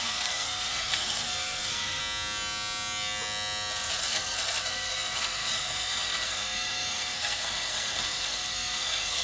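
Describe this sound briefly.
Philips Norelco MG9000 cordless all-in-one trimmer, fitted with its body-trimmer head without the skin guard, running as it cuts face stubble. It makes a steady buzz that flickers slightly now and then.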